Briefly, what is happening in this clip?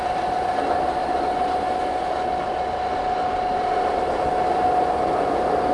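Diesel train running along the track, a steady rolling noise carrying a sustained whine that drifts slightly lower in pitch.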